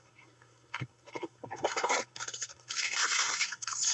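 Wrapper of a Match Attax trading-card pack crinkling and tearing as it is opened by hand. It starts about one and a half seconds in and gets busier toward the end.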